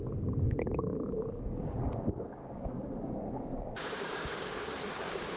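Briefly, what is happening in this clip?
Steady rush of water from a rocky gorge stream.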